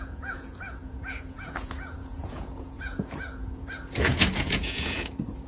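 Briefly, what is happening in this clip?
A crow cawing in a quick run of about eight calls.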